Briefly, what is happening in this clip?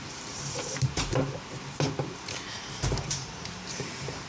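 A few sharp clicks and knocks from metal tool parts and a small circuit board being handled and fitted into a metal PCB holder clamp on a workbench, with soft handling rustle between them.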